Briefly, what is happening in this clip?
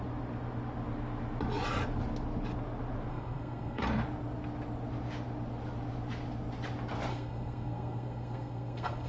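Kitchen handling noises: a few sharp knocks and clatters of things set down and moved on the counter.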